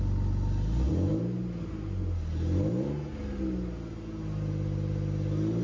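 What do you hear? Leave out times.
BMW E46 sedan's stock M54 straight-six through an E46 M3 quad-tip rear exhaust section.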